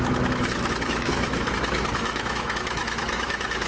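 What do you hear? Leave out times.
Old crawler bulldozer's engine running steadily as the dozer moves forward in gear and climbs up onto a car.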